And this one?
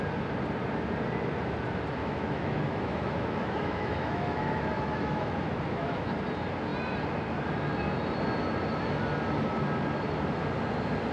Soundscapes > Urban
Puerto Lejano Valparaiso
Soundscape of Valparaiso's harbour. Distant and general sounds of cranes and machinery.
Harbour, america, south, field, recording, Valparaiso, Chile